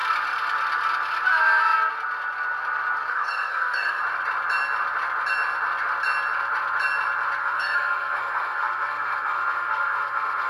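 Model GP28 locomotive's onboard sound system playing a non-turbo EMD 567 diesel idling through its small speaker. A short horn blast about one and a half seconds in, then the bell ringing about twice a second for several seconds.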